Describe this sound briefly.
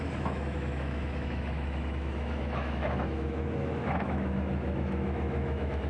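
Caterpillar tracked excavator's diesel engine running steadily at working speed as its boom and bucket move.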